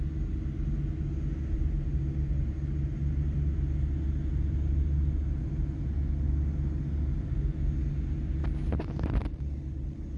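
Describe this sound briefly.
Engine running at a constant speed: a steady, loud low drone with an unchanging hum.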